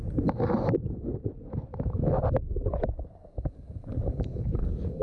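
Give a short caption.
Steady low rumble of wind on the camera microphone, with water sloshing and splashing against shoreline rocks as a caught fish is grabbed from the water by hand.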